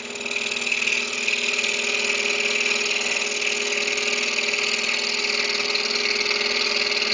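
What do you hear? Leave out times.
Excalibur scroll saw running with its fine blade cutting into a maple blank.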